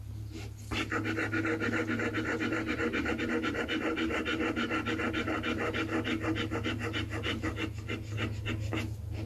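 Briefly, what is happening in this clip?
Belgian Malinois mother dog in labor panting fast and evenly.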